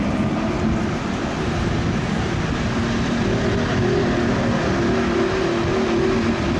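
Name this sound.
boat engine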